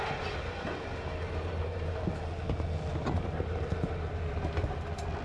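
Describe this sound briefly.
MK1 VW Golf Cabriolet being pulled slowly up steel loading ramps onto a car trailer: a steady low hum under scattered clicks and creaks from the wheels and ramps.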